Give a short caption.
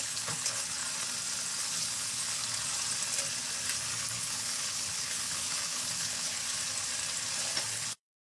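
Chicken vadas deep-frying in coconut oil, a faint steady sizzle of bubbling oil.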